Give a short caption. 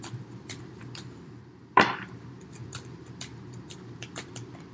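Tarot cards being shuffled by hand: soft, irregular clicks and riffles of card against card, with a few louder snaps as the deck is squared, over a low steady hum.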